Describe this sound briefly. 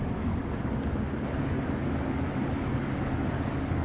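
A Kobelco SK350LC-10 crawler excavator's diesel engine running steadily.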